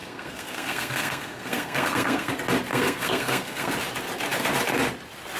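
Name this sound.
plastic wrapping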